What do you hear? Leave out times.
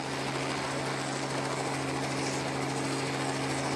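Robinson R44 helicopter running on the ground, its piston engine and turning rotor making a loud, steady drone.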